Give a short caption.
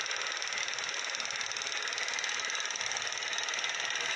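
Homemade belt-driven slotting attachment running on a lathe. Its crank disc and connecting rod drive the carriage and cutter back and forth, slotting an internal keyway in a plate held in the chuck. The result is a loud, steady mechanical running noise.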